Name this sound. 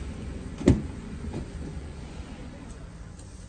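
car door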